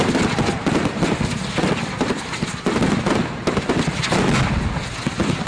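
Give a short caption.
Aerial firework display at its height: loud, rapid, overlapping bangs and bursts following one another with hardly a pause.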